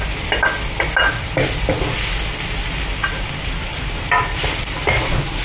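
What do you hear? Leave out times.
Smoked beef slices, onion and lemongrass sizzling in oil in a non-stick wok while being stir-fried with a wooden spatula, which knocks and scrapes against the pan at irregular moments.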